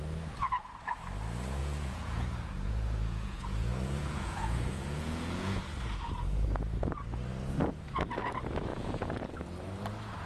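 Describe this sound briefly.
A car engine driven hard, its pitch repeatedly climbing as it revs and dropping back at each lift or gear change, with short tyre squeals several times as the car is thrown through tight turns.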